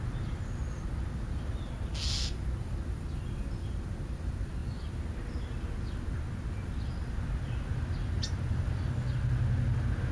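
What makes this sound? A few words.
birds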